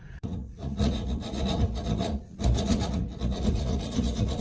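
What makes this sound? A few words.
hacksaw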